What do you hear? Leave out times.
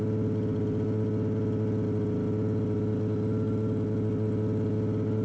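An engine running loud and steady at constant high revs, with a strong even hum.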